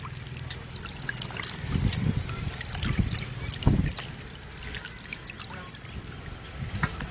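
Water sloshing and trickling in a steel pot as hands wash raw chicken pieces, lifting them out so water drips back in. There are heavier sloshes about one and a half, two and a half and three and a half seconds in.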